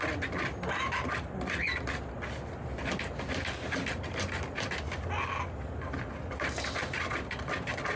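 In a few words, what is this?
parrot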